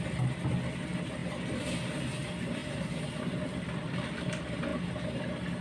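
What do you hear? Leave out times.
Steady mechanical hum, with a few light clicks and knocks of things being handled on a kitchen counter.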